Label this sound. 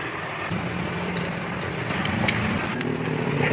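engine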